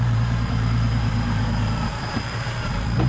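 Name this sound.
winch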